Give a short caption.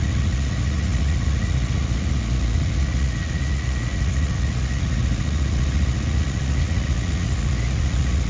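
Touring motorcycle engine running steadily at cruising speed with wind noise, heard from the rider's seat.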